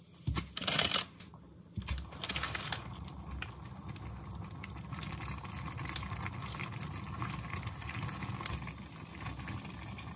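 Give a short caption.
Pot of ramyeon broth boiling and bubbling steadily while the noodles are stirred and lifted.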